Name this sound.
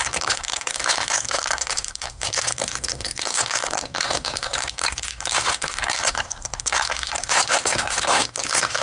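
foil wrapper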